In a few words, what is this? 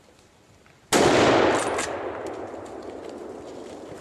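rifle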